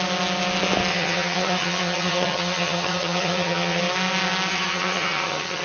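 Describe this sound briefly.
TBS Discovery quadcopter's four DYS BE3608 630kv pancake brushless outrunner motors and propellers buzzing steadily in flight.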